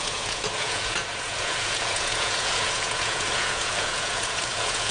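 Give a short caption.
Steady sizzling of diced fennel, shallots and garlic sautéing in a hot frying pan alongside fish bones reducing in a saucepan.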